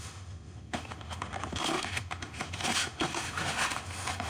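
Cardboard trading-card blaster box being opened by hand: crackling, tearing and rustling with sharp snaps, starting about half a second in, with the loudest snaps about one and a half seconds in and near the end.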